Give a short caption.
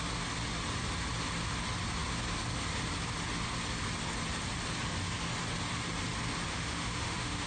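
Steady, even hiss with a faint low hum underneath and no distinct events: room tone and recording noise.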